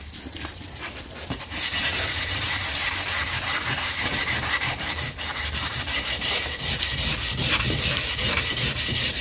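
Hand sanding the bare metal lip of a car wheel rim with a fine 400-grade abrasive: quick, rhythmic back-and-forth rubbing strokes that start about one and a half seconds in.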